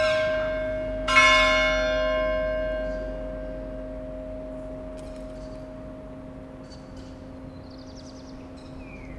Sound effects > Other
Clocher Tour de L'Horloge MS RAW - 2025 04 02 Rivesaltes 08h02
Subject : Recording a bell of the "Tour De L'horlogue" in rivesaltes Date YMD : 2025 04 02 Location : Rivesaltes 66600 Pyrénées-Orientales, Occitanie, France. Hardware : Zoom H2N MS RAW mode. Weather : Grey Sky, Little to no wind. Processing : Trimmed and Normalized in Audacity.
Morning, Pyrenees-Orientales, 2025, Occitanie, Southern-France, H2n, 66600, France, Rivesaltes, South, MS, Zoom